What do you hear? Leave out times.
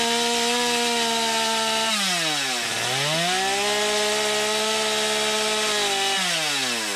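Stihl MS250 two-stroke gas chainsaw cutting wood.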